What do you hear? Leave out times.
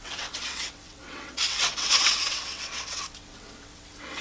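A plastic scraper being dragged through wet Woodland Scenics Smooth-It plaster to spread and level it over a taped model roadway.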